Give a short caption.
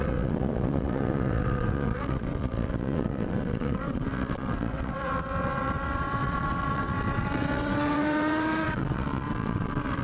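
Yamaha XJ6's inline-four engine running hard at highway speed.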